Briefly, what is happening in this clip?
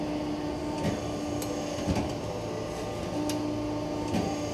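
Metal-shop machinery cutting aluminum diamond plate.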